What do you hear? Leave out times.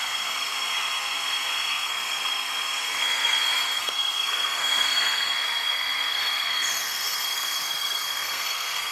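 Hot air rework station blowing: a steady rush of hot air with a thin, steady high whine over it.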